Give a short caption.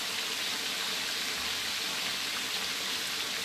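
Pieces of fermented fish (pla som) deep-frying in a wok of hot oil, with a steady, even sizzle.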